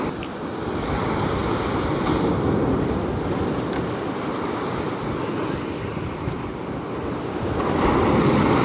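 Ocean swell washing and breaking against a rock ledge, with wind buffeting the microphone; the surf swells louder about seven and a half seconds in.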